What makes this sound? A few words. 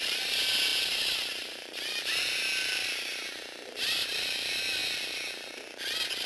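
toy gear train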